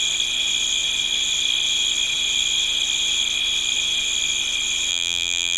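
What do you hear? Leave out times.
Crickets and other night insects calling in a steady, continuous chorus at several high pitches, the highest one pulsing rapidly.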